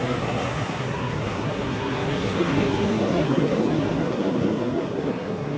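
Wind buffeting the microphone outdoors: a steady rushing noise that swells a little in the middle and then eases.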